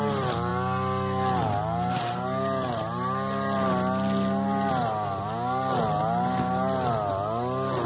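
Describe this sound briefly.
Shindaiwa two-stroke string trimmer with a Speed Feed head cutting weeds.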